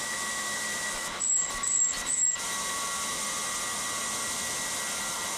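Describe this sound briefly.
Haas 5-axis CNC mill cutting windows into a chromed spindle: a steady high spindle whine over the hiss of flood coolant spraying.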